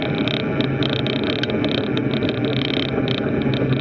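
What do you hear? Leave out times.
Knobby-tyred mountain bike rolling along a dirt and gravel trail.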